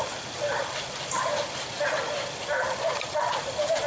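Distant dogs barking over and over, sounding as if they have something cornered. A couple of sharp clicks come near the end.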